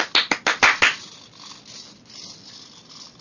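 Fast hand clapping, about eight claps a second, that stops about a second and a quarter in; the claps are the signal for a sound-triggered Arduino biped robot to dance. After the claps, a faint whirring that swells and fades every few tenths of a second: the robot's small hobby servos moving in its dance.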